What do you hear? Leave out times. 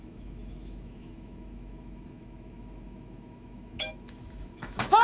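Low room tone with a couple of soft clicks.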